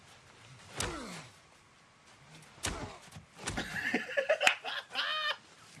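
A man laughing hard in loud, high-pitched whoops in the second half, with a couple of sharp knocks just before the laughter starts.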